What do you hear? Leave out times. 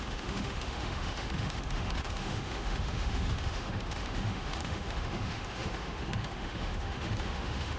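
Heavy rain pelting the roof and windshield of a moving car, heard from inside the cabin as a dense, steady hiss of drop impacts over a low rumble of the car on the wet road.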